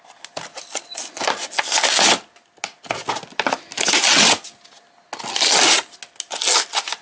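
A cardboard-and-plastic blister pack holding a die-cast toy car being torn open by hand: several spells of ripping and crackling, the longest from about a half to two seconds in and from about three to four seconds in, with shorter rips near the end.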